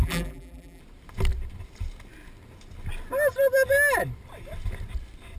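Two sharp thumps about a second apart, then a person's voice calling out for about a second, over a low rumble.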